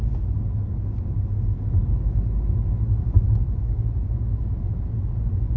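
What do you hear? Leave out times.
Steady low rumble of a car on the move, heard from inside the cabin: road and engine noise.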